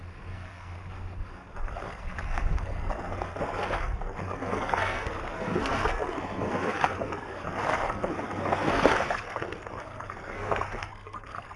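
Wading through shallow, weedy marsh water: repeated sloshing and splashing from each step, about one a second.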